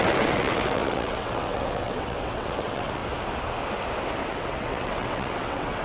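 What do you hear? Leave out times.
Small Gulf of Mexico waves breaking and washing up on a sandy beach.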